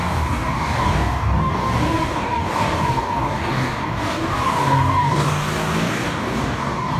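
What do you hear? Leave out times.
A car's tires squealing steadily as it spins donuts.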